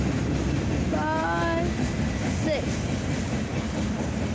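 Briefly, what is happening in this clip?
Steady low rumble of a passing Norfolk Southern diesel train.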